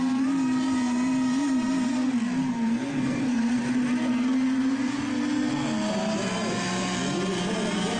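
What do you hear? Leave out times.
Several radio-controlled racing boats' engines running at high revs together.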